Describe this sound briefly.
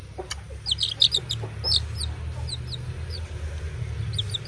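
Baby chick peeping: runs of short, high cheeps in quick succession, clustered in two stretches with a quieter gap between them, over a steady low rumble.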